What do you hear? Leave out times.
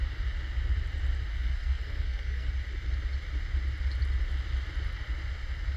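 Steady low rumble and hiss of water rushing past an underwater camera mounted on a bottom trawl net under tow.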